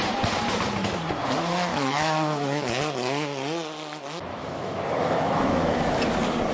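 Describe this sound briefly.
Turbocharged four-cylinder World Rally Cars at full throttle on tarmac stages. The engines rev hard and shift through the gears, their pitch climbing and dropping as each car passes close by. Several separate passes are cut together.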